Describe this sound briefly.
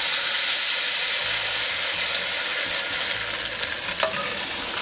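Fresh rice noodles deep-frying in hot oil in a wok.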